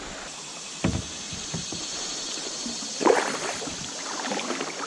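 Kayak paddling: paddle strokes splashing in the river, with a sharp knock about half a second in and a louder splash about two and a half seconds in, over a steady wash of moving water.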